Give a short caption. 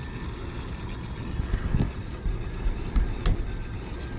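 A few soft knocks and bumps from someone moving about and handling things in an attic, over a steady low hiss.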